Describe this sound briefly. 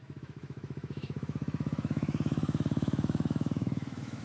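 Royal Enfield Bullet single-cylinder engine thumping through an aftermarket Wild Boar silencer, with a deep, full exhaust beat. It rides slowly past, swelling and fading.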